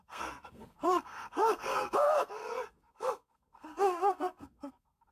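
A frightened person gasping and whimpering without words: a string of short, strained breathy cries that rise and fall in pitch, with a brief lull in the middle.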